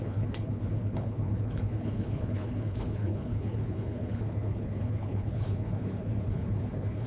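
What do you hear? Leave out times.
Steady low electrical hum of running restaurant kitchen machines, with scattered clicks and knocks.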